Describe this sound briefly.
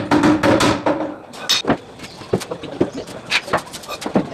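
Scattered knocks and scrapes of wood being handled.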